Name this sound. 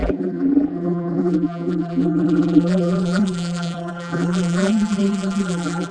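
dirt bike engine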